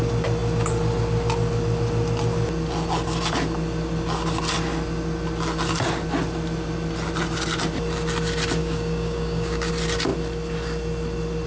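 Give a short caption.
Steady low hum of commercial kitchen equipment, with scattered sharp clicks and taps from a knife cutting vegetables and knocking a plastic cutting board.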